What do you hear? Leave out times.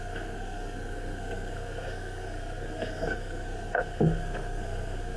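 A handful of sharp knocks.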